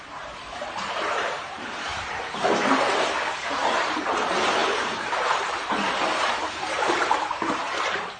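Floodwater sloshing and splashing across a house floor, rising and falling unevenly, as rainwater stands through the rooms.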